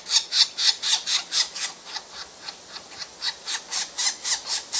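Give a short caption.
Green woodpecker nestlings begging for food at the nest hole.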